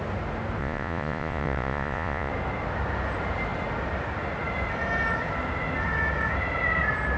Balma, France - circulation
highway, birds, wind in trees, river
metro, nature, car, truck, ambulance